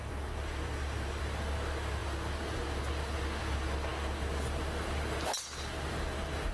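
A golf driver strikes a teed ball about five seconds in: one sharp crack. Under it, a steady low rumble of wind on the microphone.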